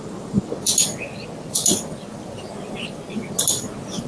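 Three faint, sharp computer mouse clicks, the first two about a second apart and the last near the end, over quiet room tone.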